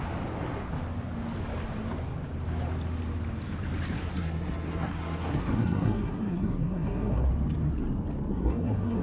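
Jet ski engine running under way, a steady low motor note over rushing wind and water. The engine pitch shifts with the throttle about five and a half seconds in and again near the end.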